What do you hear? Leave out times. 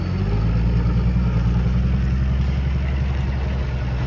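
Heavy construction machine's diesel engine running.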